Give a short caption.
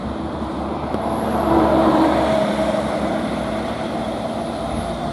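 Diesel engine of a FAW JH6 tractor-trailer hauling cast iron, labouring uphill. It grows louder as the truck draws near and passes, with its engine pitch rising and falling and a thin high whine above the rumble.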